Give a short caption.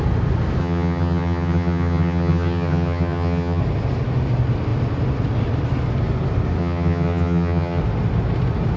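Steady low rumble of road and engine noise inside a car's cabin, cruising at highway speed.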